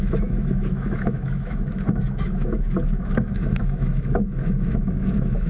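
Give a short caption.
Wind buffeting a GoPro in its waterproof housing on a sailing Optimist dinghy, giving a steady low rumble, with water rushing and splashing against the hull and slopping in the boat as it is bailed.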